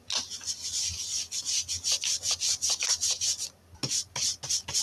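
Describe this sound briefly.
Blending brush rubbed over cardstock to colour in ink: a soft, dry scratchy brushing in many short, irregular strokes, with brief pauses between them.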